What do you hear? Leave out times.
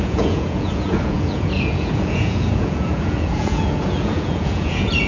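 Birds chirping from the trees.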